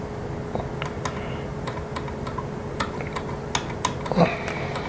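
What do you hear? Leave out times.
Light, irregular clicks and taps of small parts and tools being handled on a workbench over a faint steady hum.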